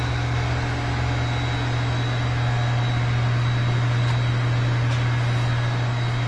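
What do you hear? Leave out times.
Steady low hum of running equipment, with a faint high-pitched whine and an even hiss over it, unchanging throughout.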